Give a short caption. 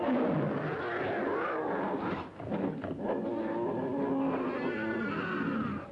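Dubbed monster roars and growls from an old film soundtrack, overlapping almost without pause.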